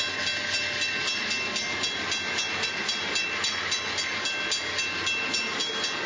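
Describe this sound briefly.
Amtrak passenger train passing close by: steady rumble and rail noise from the locomotive and cars.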